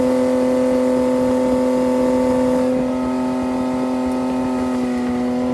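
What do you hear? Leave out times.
Can-Am Maverick X3's three-cylinder engine running straight-piped, with the MBRP silencer off, very loud and held at one steady high pitch at about 5000 rpm under way.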